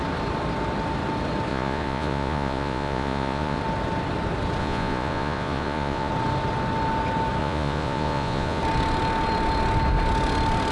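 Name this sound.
heavy machinery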